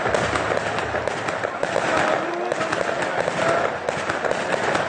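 Fireworks display: many shells bursting in quick succession, a dense, continuous run of bangs and crackling with no pause.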